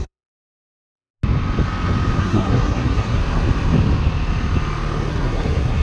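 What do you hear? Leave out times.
Motorcycle engine running as the bike is ridden along a street.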